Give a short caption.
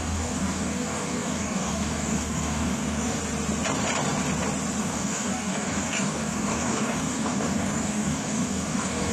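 A Tata Hitachi EX210LC tracked excavator's diesel engine runs steadily under load as the machine digs through landslide rubble.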